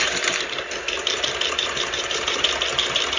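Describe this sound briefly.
An electric hand mixer runs in a stainless steel bowl, its beaters rattling steadily against the metal as they beat egg, sugar and butter into a batter.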